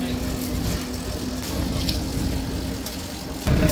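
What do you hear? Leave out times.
A fishing boat's engine running with a steady hum and low rumble.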